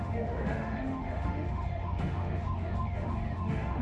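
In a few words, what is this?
siren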